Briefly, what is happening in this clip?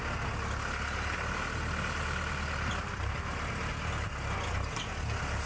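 Farm tractor engine running under load as it pulls a disc plough through dry soil.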